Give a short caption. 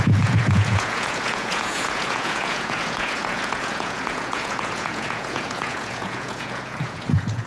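An audience applauding, many people clapping.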